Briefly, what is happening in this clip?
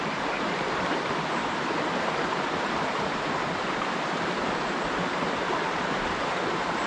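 A small creek flowing over a shallow riffle: a steady rush of running water.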